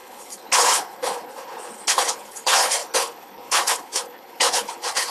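Short, irregular strokes of work on a steel grill gate panel, about two a second, each brief and sharp-edged.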